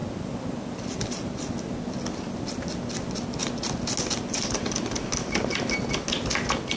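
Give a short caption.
Slime being squished and poked by fingers against a wooden tabletop.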